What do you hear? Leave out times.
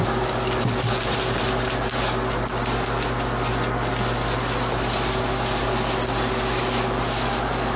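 Puppies scuffling and playing in wood-shavings bedding, with scattered light clicks and rustles over a steady background hum.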